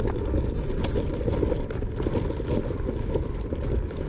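Langfeite L8S electric scooter riding over rough off-road ground: a steady low rumble with scattered clicks and knocks from the scooter and its suspension, and a faint steady high tone.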